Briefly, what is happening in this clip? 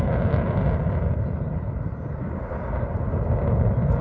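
Jet aircraft flying past overhead, a loud, continuous rush and rumble that swells and fades, its pitch sweeping slowly as it passes. Wind is buffeting the microphone.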